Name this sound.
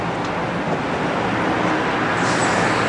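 traffic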